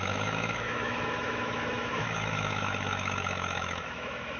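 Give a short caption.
Eicher 480 tractor's diesel engine revving hard, its pitch rising and falling, as the tractor sits bogged in deep sand with a loaded sand trailer.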